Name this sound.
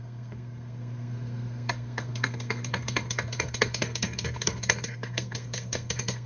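spoon stirring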